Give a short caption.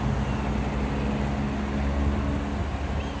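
Road traffic going by: a steady hum of engines and tyres.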